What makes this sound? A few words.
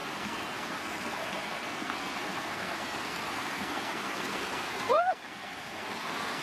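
river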